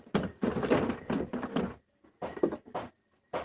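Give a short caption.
Irregular knocks, clatter and rustling from handling close to the microphone.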